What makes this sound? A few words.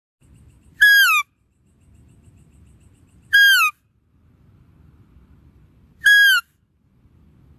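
deer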